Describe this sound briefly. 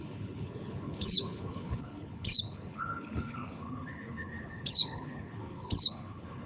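A female white-eye (pleci) calling.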